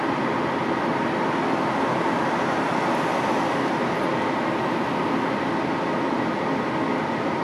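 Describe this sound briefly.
Cabin noise inside a Düsseldorf Stadtbahn light-rail car running along the line.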